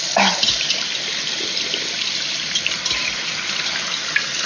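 Kitchen faucet running, a steady splash of tap water, with a short knock from the rice cooker's inner pot being handled about half a second in.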